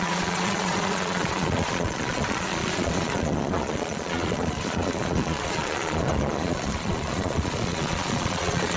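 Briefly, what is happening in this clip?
Small helicopter hovering low over water.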